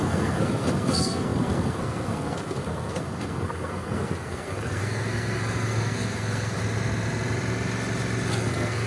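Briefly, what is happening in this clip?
2017 Honda Africa Twin's parallel-twin engine running under way.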